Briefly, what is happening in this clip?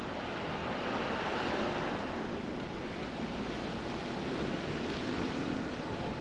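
Steady traffic noise with two louder swells as vehicles pass.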